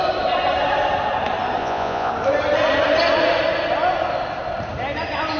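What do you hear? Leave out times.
A futsal ball being kicked and bouncing on a hard indoor court.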